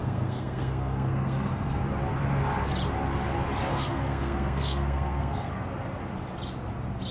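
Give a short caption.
Sparrows chirping.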